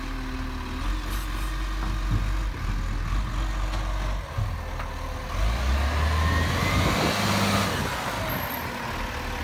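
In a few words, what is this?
garbage truck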